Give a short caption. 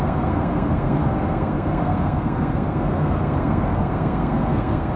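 Airliner cabin noise.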